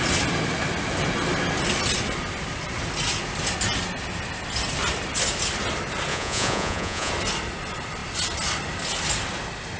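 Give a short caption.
Freight train of open-top coal wagons rolling past close by: a steady rumble of wheels on the rails, with frequent short high-pitched clicks and squeaks from the running gear.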